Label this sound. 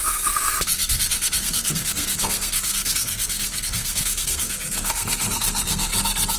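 sandpaper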